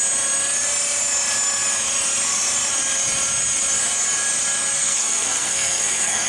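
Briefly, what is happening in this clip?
Rotary polisher with a wool pad running on a car's paint, buffing out swirl marks.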